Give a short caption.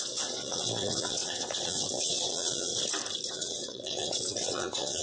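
Spiced biryani water boiling in a pressure cooker pot.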